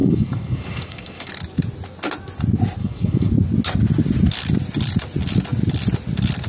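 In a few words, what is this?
ratchet wrench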